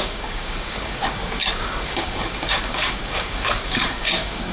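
Light, irregular metal clicks and ticks, about two a second, as the router PC's metal case is handled and worked on by hand.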